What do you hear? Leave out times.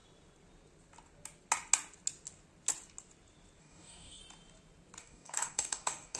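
Irregular clicks and taps of hard plastic as a toy RC stunt car is handled and turned over and its battery pack is fitted, some coming in quick clusters.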